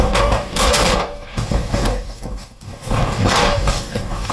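Hard plastic equipment case knocking and scraping against an aluminium ladder and rock as it is handled down, a few rough scraping knocks with the longest about half a second in.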